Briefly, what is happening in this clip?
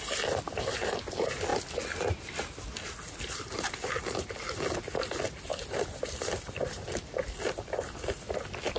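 Highland cattle calf eating hay close by: faint, irregular crunching as it tears and chews the dry stalks.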